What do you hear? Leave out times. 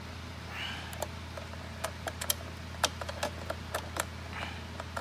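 Small scattered clicks and taps of a small screwdriver driving a Phillips screw into the plastic body of a Lionel model train locomotive, over a low steady hum.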